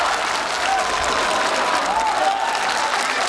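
Studio audience applauding steadily, the entrance applause as two performers come on stage, with a faint voice over it.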